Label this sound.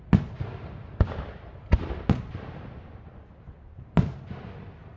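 fireworks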